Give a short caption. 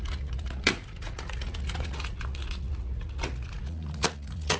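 Plastic packaging being cut open with scissors and handled.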